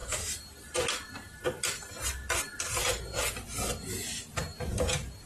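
Plastic handset and base of a Panasonic KX-T4311 cordless phone being handled: faint rubbing with a string of short, sharp plastic clicks and taps.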